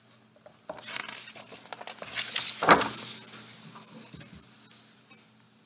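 A page of a large hardcover picture book being turned: paper rustling and swishing, loudest about three seconds in and then fading, with a couple of soft taps a little later as the page is pressed flat.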